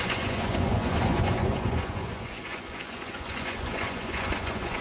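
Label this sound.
wind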